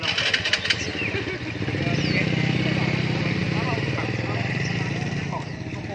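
A motorcycle engine running close by, swelling louder about one and a half seconds in and easing off near the end, with caged songbirds chirping over it.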